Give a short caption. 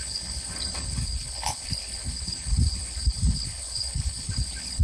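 Steady, high-pitched insect trilling.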